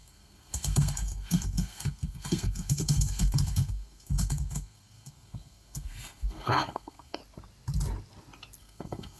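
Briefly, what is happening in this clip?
Typing on a computer keyboard.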